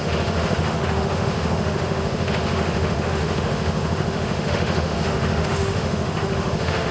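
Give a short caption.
Small diesel engine of a drum concrete mixer running steadily, with scattered clicks and scrapes over it as the drum turns and is loaded with sand and broken stone.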